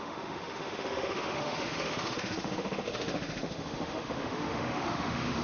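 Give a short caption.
A column of vintage scooters and small motorcycles riding past one after another, their small engines running together.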